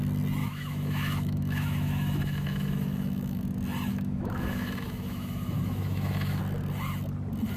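Boat's motor idling steadily, with a few short zipping scrapes over it.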